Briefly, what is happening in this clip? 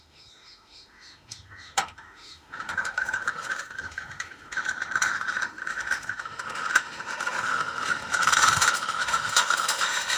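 Plastic toy construction vehicles and a homemade toy tractor being handled, with scattered clicks and knocks.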